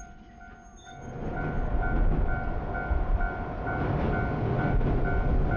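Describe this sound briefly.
Japanese level-crossing warning bell ringing in a steady, even pulse while a Hankai Tramway tram passes.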